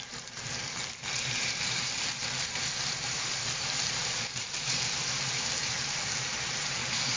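Oil sizzling steadily in a nonstick pan where onion, garlic and chicken giblets are frying. The sizzle gets louder about a second in, as raw sliced chicken breast goes into the hot oil, with a steady low hum underneath.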